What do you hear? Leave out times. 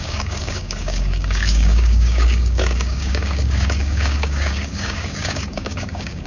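Hand whisk scraping and clicking irregularly against a plastic bowl as it stirs a thick, floury batter.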